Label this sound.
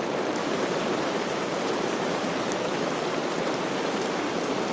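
pouring water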